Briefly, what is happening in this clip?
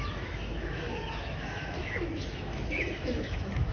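Domestic pigeons cooing in the loft, with a few short bird chirps scattered through.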